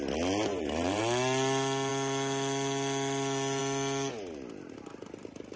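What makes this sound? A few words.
model airplane engine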